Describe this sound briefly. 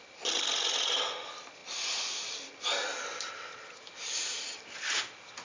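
A man's heavy, strained breathing from the effort of bending a 1/4-20 steel bolt by hand.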